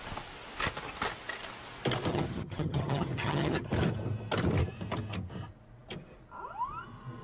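Clicks, clunks and short motor whirs of a VCR loading a videotape and starting to play, with a short rising whine near the end.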